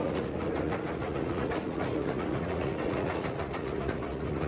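Mine-ride train cars rolling and clattering along the track, with a steady hiss underneath.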